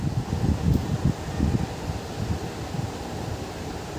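Low, uneven rumbling background noise on the narrator's microphone, steady in level with soft irregular bumps and a faint hiss above.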